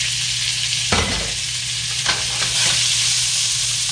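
Thinly sliced beef sizzling in oil in a hot nonstick frying pan while a silicone spatula stirs it. A dull thump about a second in stands out as the loudest moment.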